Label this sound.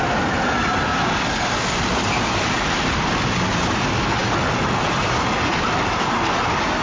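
freight train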